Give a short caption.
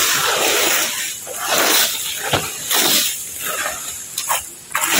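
Long-handled brooms sweeping dry, fallen rubber-tree leaves.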